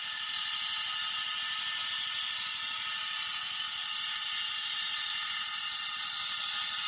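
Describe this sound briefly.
Knife blade being sharpened on a grinding wheel that is belt-driven from a motorcycle's rear wheel.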